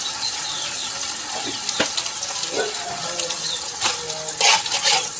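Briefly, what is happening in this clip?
Stir-frying in a wok: food sizzling with a steady hiss while a metal utensil stirs and scrapes against the pan in many quick strokes.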